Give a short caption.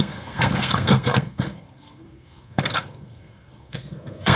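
Hard plastic toy car being handled on a plastic shelf: a run of knocks, clatters and scrapes with short pauses between.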